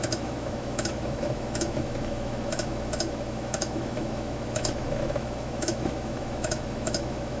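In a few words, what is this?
computer mouse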